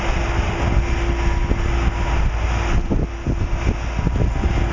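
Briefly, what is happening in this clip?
Shipyard dry-dock noise: a steady low machinery rumble with a constant hum and scattered knocks.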